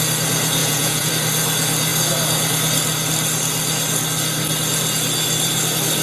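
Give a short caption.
CNC wood lathe with a saw-blade cutter head cutting along a spinning baseball bat blank, 3 mm per pass: a steady mix of motor whine and the blade cutting wood.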